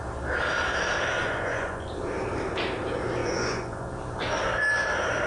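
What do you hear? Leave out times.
A woman breathing hard through exertion, in soft repeated breaths.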